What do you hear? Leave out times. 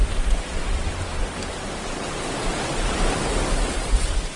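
Storm-at-sea soundscape: a dense rush of waves and rain that surges and eases, with deep rumbling underneath.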